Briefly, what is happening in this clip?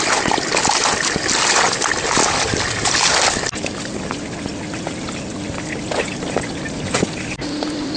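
Cloth face masks being hand-washed in a plastic basin of detergent water: water sloshing and splashing with small trickles as hands rub and squeeze the fabric.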